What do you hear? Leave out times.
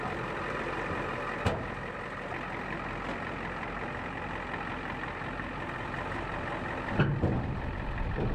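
1989 Ford F-250's naturally aspirated 7.3L IDI V8 diesel engine running steadily at idle.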